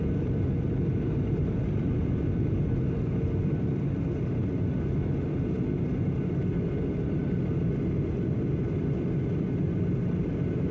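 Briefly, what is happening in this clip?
Jet airliner cabin noise on final approach: a steady, loud rush of engine and airflow heard from inside the cabin beside the wing-mounted engine, with a faint steady whine above it.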